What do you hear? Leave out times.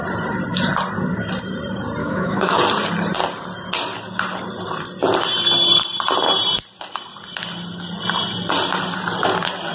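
Peanuts frying in a little oil in a steel kadai on low flame: the oil sizzles with scattered crackling pops, and a steel spatula scrapes and taps against the pan now and then.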